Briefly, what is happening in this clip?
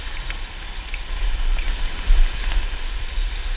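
Ocean surf washing over shoreline rocks, a steady hiss, with wind gusting on the microphone in uneven low rumbles.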